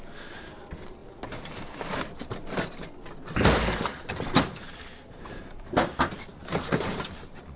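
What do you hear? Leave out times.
Scrap metal clanking and clattering as a plastic bin of steel bits is tipped and sorted into a pickup truck's loaded bed: a run of irregular knocks.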